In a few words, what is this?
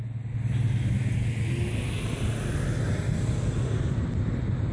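car engine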